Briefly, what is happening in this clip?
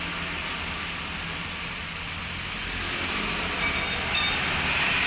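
Large vehicle engine idling with a steady low hum.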